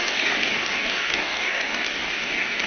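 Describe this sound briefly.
Audience applauding.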